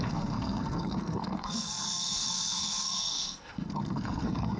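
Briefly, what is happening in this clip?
Scuba diver breathing through a regulator underwater.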